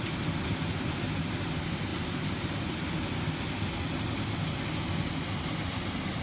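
Steady rushing noise of a nearby waterfall, even and unbroken, heavy in the low range.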